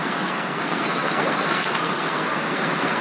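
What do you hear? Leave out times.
Steady rush of fast river water around a moving canoe, with a few faint splashes.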